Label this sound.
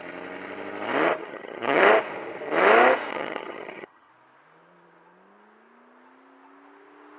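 car engine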